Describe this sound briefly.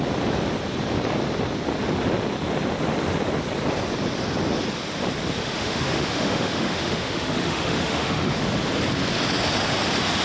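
Lake Michigan waves washing onto a sandy shore, with wind buffeting the microphone in a steady low rumble; the surf swells louder a couple of times.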